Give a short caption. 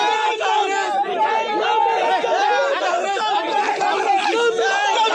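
A crowd of men shouting and talking over one another at once, a steady, unbroken din of many voices during a shoving match between protesters and police.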